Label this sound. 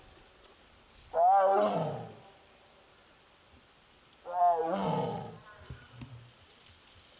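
tiger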